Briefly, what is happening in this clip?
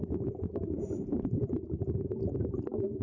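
Underwater sound of a scuba diver breathing through a regulator: a steady low rumble and crackle of bubbles and water against the camera housing.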